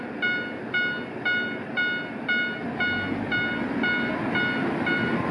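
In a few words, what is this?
diesel railcar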